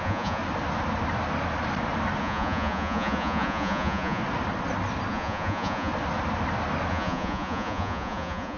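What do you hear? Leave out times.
Street ambience: steady traffic noise with low rumble and faint indistinct voices.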